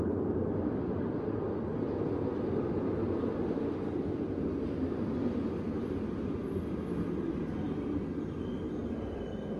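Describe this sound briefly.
Classic Glasgow Subway train rumbling steadily through the tunnel as it approaches and runs into the station.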